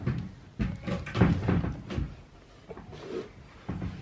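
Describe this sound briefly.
Plastic rings of a toy stacking pyramid knocking and clattering as a baby handles them.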